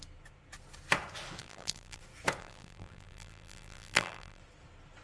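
Knife chopping through zucchini pieces onto a plastic cutting board: three sharp knocks about a second and a half apart as the bigger chunks are cut into cubes.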